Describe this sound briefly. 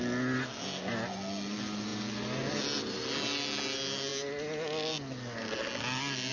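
Small mini dirt bike (pit bike) engines running hard in a race.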